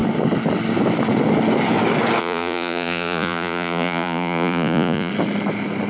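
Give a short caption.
Radio-controlled model autogyro in flight, its motor and pusher propeller running with a steady hum.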